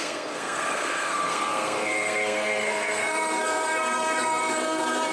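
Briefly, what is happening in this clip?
NS ICM 'Koploper' intercity electric multiple unit pulling along the underground platform, its rumble joined by several steady whining tones that grow louder as it approaches.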